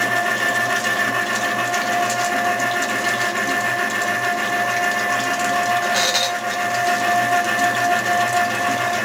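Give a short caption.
Electric tomato-straining machine's motor running with a steady whine as boiled tomato pulp is forced through it and comes out as liquid sauce.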